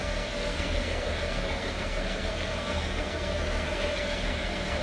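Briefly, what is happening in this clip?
Foley Belsaw circular sawmill with a 52-inch blade, driven by a Ford 4000 diesel tractor running steadily.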